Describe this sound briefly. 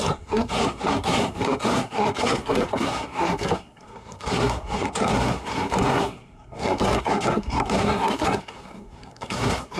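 A coarse-toothed reciprocating-saw blade, fitted as a hand saw, rasping through old, very hard, dry Osage orange in quick back-and-forth strokes.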